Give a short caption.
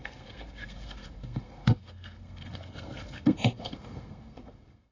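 Sandpaper being handled and fitted onto a 3D-printed PLA sanding block: irregular crinkling, rustling and small plastic clicks and taps.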